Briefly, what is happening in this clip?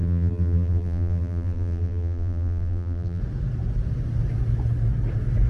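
Car engines running with a low rumble that grows gradually louder.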